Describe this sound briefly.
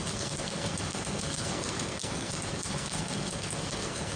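Guinea pigs chewing fresh basil leaves.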